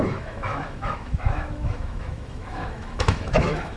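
Dog making short vocal sounds while playing.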